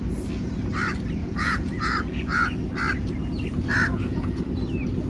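Farmyard fowl calling: a run of about six short, harsh calls roughly half a second apart, then small birds chirping near the end, over a steady low background rumble.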